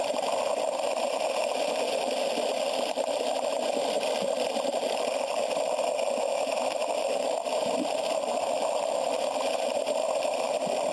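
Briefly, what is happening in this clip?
Steady rush of creek water being drawn into the intake of a 4-inch corrugated Big-O gravity-dredge pipe, heard underwater.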